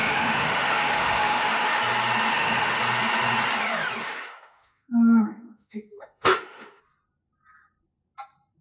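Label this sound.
food processor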